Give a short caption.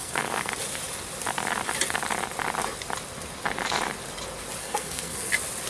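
Pork back ribs sizzling on a grill over hot charcoal, the fat spitting and popping in dense, irregular crackles over a steady hiss.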